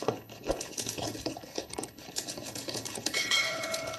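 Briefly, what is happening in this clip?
Push-down spinning whisk rattling and clicking rapidly as it beats ghee and sugar in a plastic bowl, its wires scraping the bowl.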